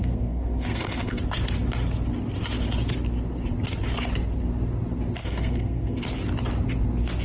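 Cardstock trading cards being slid one by one off a small hand-held stack, making soft, irregular clicks and rustles.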